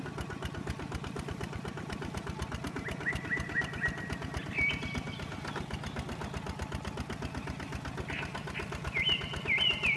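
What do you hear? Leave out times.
The motor of a radio-controlled toy tractor runs steadily with a rapid, even putter as it tows another toy tractor.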